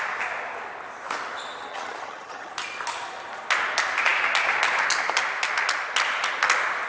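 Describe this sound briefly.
Table tennis balls clicking off paddles and tables from several matches at once, irregular sharp ticks over a steady hubbub of a large hall.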